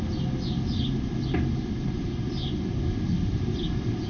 Luttons, UK - distant combine harvesters ... distant thunderstorm ...
distant combine harvesters ... distant thunderstorm ... lavalier mics in a half filled mop bucket ... bird calls from ... house sparrow ... collared dove ... flock of starlings arrive in an adjacent hedge at the end ...
Helperthorpe, Malton, UK, 6 August 2019, 17:25